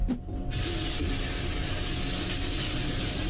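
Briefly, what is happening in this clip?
A low rumble with a few knocks.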